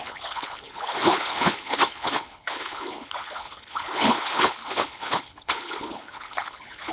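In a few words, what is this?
water splashing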